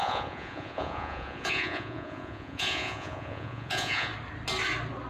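A metal spatula stirring and scraping pork and potatoes in a cast-iron kadai, a sharp clank with a short metallic ring about once a second.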